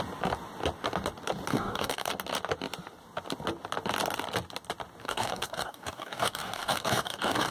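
Clear plastic packaging crinkling and clicking as it is handled, a run of irregular crackles with one sharper click a little before halfway.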